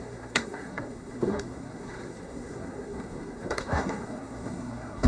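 Scattered knocks and clatters of things being handled and set down, four or so in all, the loudest a thump near the end, over a steady low hum.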